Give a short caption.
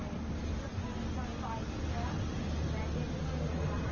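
Steady low hum inside a parked airliner's cabin, with indistinct voices of passengers filing off the plane.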